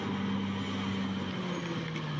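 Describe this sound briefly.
Caterpillar D6R XL crawler bulldozer's turbocharged diesel engine running hard as the blade pushes earth.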